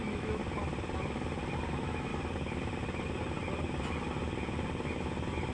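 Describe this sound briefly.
Girder launcher machinery running with a steady, loud mechanical drone and hum, part of the machine's preparations for moving its leg.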